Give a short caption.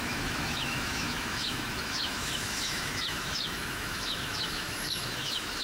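Small birds chirping in a series of short, high, falling notes over a faint steady hiss.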